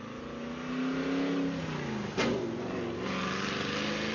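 Supercharged 6.2-litre V8 Camaro with free-flowing stainless exhaust accelerating past. The engine note climbs, then drops as the car goes by, with a sharp crack at about the halfway point, and climbs again as it pulls away.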